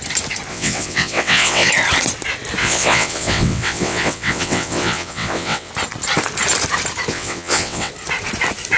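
Dogs playing at close range on a dirt trail: paws scrambling and scuffing through leaves and brush, with a few short high-pitched dog sounds.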